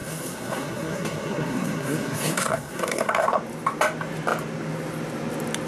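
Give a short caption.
A 5/8 tap is turned by hand with a T-handle tap wrench on a lathe, giving metallic clinks and ticks as the wrench and tap are handled and cut the thread.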